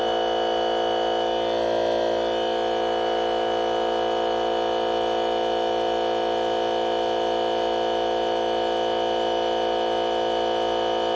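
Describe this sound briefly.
DeWalt FlexVolt 60V cordless 2.5-gallon air compressor running steadily, its motor-driven pump building the tank back up to pressure.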